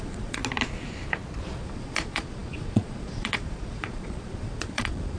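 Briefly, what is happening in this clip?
Irregular light clicks and taps, a dozen or so, some in quick pairs.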